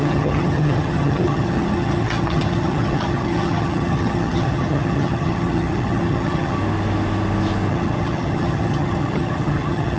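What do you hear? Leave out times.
Steady machine-like room hum with a low drone and a few faint held tones, broken now and then by faint ticks and small knocks.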